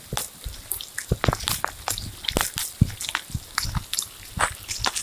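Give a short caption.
Rain falling, with drops tapping sharply and irregularly close to the microphone, and barefoot steps squishing through wet grass and mud.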